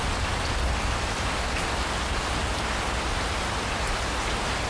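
Heavy rain splashing steadily into standing water on a flat surface: an even hiss of drops with a low rumble underneath.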